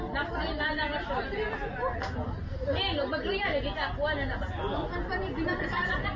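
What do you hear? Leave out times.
Players' chatter on a ball field: several voices talking and calling out at once, overlapping.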